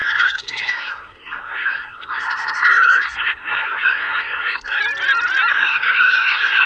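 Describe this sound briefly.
A flock of birds honking.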